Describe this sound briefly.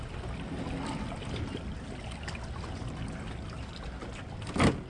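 Steady wind noise on the microphone over lapping water.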